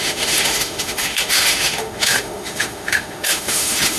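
A matchbox and matches being handled: a string of short, sharp clicks and taps as the box is opened and a match taken out.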